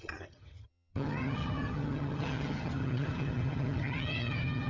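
A cat meowing twice, first a short call and then a longer one that rises and holds, over a steady low hum.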